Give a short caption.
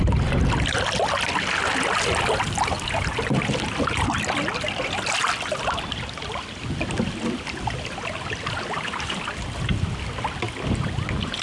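Paddles dipping and pulling through the water beside a wooden canoe, with irregular small splashes, drips and knocks and water lapping at the hull.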